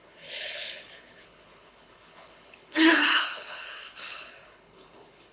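A woman's sharp, breathy gasps and hissing breaths from the burn of a habanero pepper she has just eaten, with the loudest gasp about two and a half seconds in.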